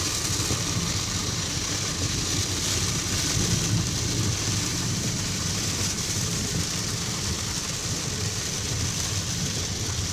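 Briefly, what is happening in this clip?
Steady car engine and tyre rumble heard from inside the cabin while driving slowly through a heavy rainstorm, with the hiss of rain on the car and wet road.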